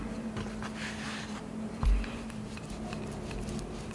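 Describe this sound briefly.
Hands pressing and gathering puff pastry scraps on a floured wooden board, with scattered dull knocks on the board.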